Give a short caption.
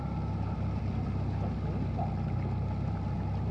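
Outboard motors running steadily at speed: the motorboat's own engine close by and a 4 hp outboard pushing a canoe. A steady low hum with a fainter whine above it that wavers a little in pitch.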